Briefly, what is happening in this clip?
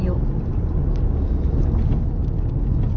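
Road noise inside a moving car's cabin.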